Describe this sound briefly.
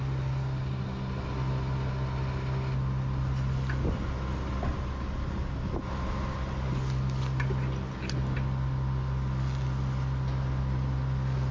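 Petrol station fuel dispenser humming steadily while fuel is pumped into a motorcycle's tank.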